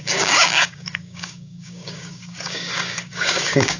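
A short zipper-like rasp about half a second in, then faint handling noise, as gloved hands open a knife's packaging.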